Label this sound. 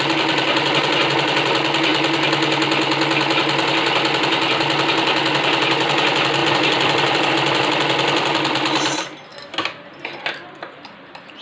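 sewing machine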